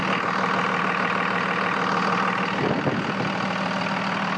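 Cummins 24-valve ISB 5.9 turbo diesel idling steadily and running smoothly, heard close up under the open hood.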